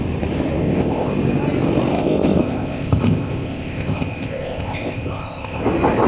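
Indistinct voices of nearby passers-by over steady outdoor background noise, loudest about one and a half seconds in.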